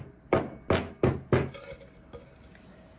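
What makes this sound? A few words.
wooden board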